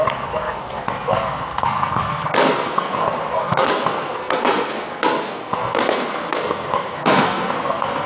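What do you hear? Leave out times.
Aerial fireworks show.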